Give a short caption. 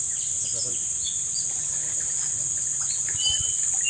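Outdoor wetland ambience: a steady high insect drone.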